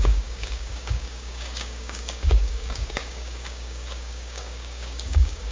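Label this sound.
handling noise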